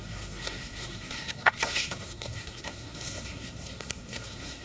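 Paper rustling as pages of a book are turned near a table microphone: irregular soft rustles and small clicks, with one sharp tap a little under two seconds in, over a steady low room hum.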